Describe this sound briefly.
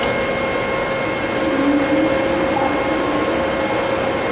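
Hillary Machinery RT1250U horizontal boring mill running, its spindle and integrated facing head turning as the quill feeds out, with a steady whine.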